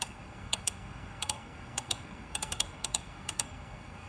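Typing on a computer keyboard: about fifteen short, irregular clicks, many coming in quick pairs.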